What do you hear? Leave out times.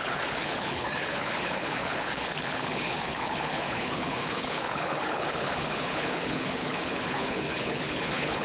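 Industrial hot-air popcorn popping machine running: a loud, steady mechanical rumble and rush of air that goes on without a break.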